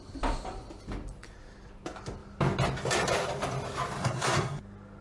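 A metal baking tray being slid onto an oven's wire rack: a couple of knocks first, then a longer stretch of metal scraping and rattling that ends in its loudest clank and stops sharply.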